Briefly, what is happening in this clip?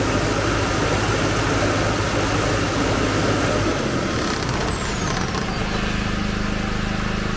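Shangchai 50 kW diesel generator set's engine starting up and running steadily.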